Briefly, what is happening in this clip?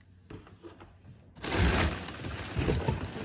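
Packing material crinkling and rustling as it is handled in a shipping box.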